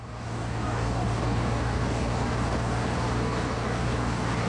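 Motorboat engine running steadily under way, a constant low hum under the rush of the boat's wake, fading in over the first second.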